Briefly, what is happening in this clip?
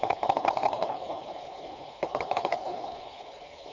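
Paintball markers firing in rapid volleys of shots.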